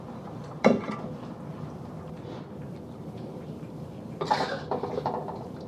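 Metal spatula clinking against a steel wok as cooked chicken wings are lifted out onto a platter: one sharp clink about half a second in, then a short cluster of lighter clinks around five seconds.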